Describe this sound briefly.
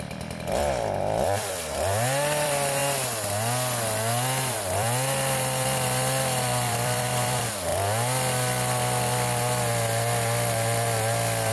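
Two-stroke chainsaw at full throttle cutting into an oil palm trunk, the engine note dipping briefly under load.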